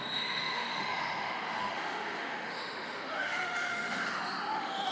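Indoor volleyball rally in a large, echoing gym: a volleyball being hit during play under the steady chatter and calls of players and spectators.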